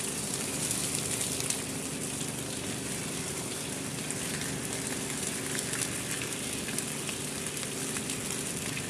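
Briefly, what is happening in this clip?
Large open fire burning around plastic totes: a steady rushing noise full of small crackles and pops, with a faint steady hum underneath.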